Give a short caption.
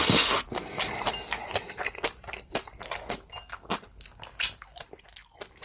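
Close-miked eating.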